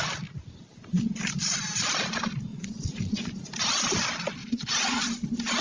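Small electric RC climbing car driven in short spurts up a dirt mound: faint bursts of motor and gear whirr with tyres scrabbling, stopping and starting about eight times.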